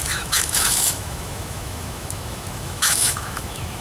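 Belt knife scraped hard down a firesteel (ferrocerium rod) held in a pile of wood shavings, striking sparks to light them. Four quick hissing scrapes come in the first second, then another strike about three seconds in.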